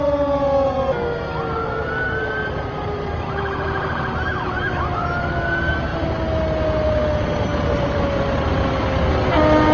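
Emergency-vehicle sirens wailing, several at once, with long slowly falling wails and a fast warbling yelp partway through. A short horn blast comes near the end.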